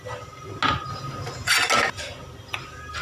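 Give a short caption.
Metal ladle knocking and clinking against a metal wok of fish curry, a handful of separate knocks.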